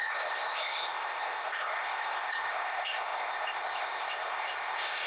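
ÖBB 2050 diesel locomotive engine sound from the small speaker of an H0 model's ESU LokSound 5 decoder, running steadily, with a few light clanks of the decoder's coupling sound. A hiss rises near the end.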